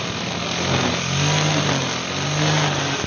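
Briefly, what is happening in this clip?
Ogawa GX35 four-stroke brush cutter running under load, its nylon trimmer line cutting grass. The engine speed wavers up and down as the throttle and cutting load change, over a steady high hiss from the spinning line.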